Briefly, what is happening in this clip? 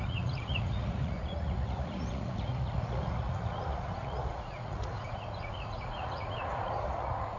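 Small birds chirping in three short runs of quick high notes, over a low rumble of outdoor background noise.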